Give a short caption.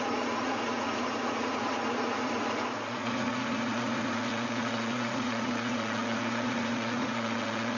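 Metal lathe running steadily while turning down a rod to diameter, with the motor and gears humming and the tool cutting.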